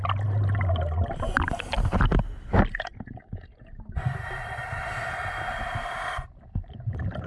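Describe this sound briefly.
Scuba diver going under.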